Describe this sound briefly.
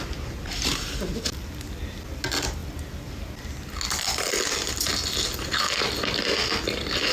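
Close-miked eating.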